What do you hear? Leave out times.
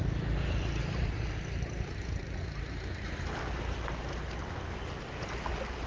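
Seaside ambience: waves washing on the shore.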